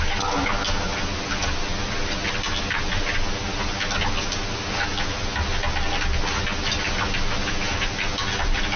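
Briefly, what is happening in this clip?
Typing on a computer keyboard: irregular key clicks, in uneven runs with short gaps.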